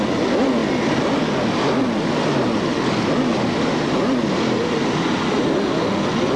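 Several superbike racing motorcycle engines revving, their pitch rising and falling over and over in quick overlapping blips, as the bikes are push-started and pull away from the grid.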